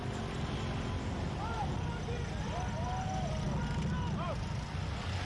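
A group of motorcycles passing close by, their engines making a loud, steady low rumble. Over the engines come several short rising-and-falling shouts from onlookers.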